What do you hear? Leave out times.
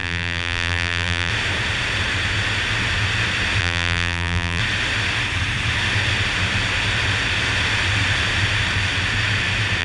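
Steady wind rushing over the microphone on a moving motorcycle, with the low hum of a Honda Dazzler's 150 cc single-cylinder engine underneath at an even cruising speed.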